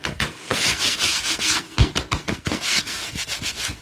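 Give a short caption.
Gloved hands rubbing and patting briskly over clothing in a pat-down search.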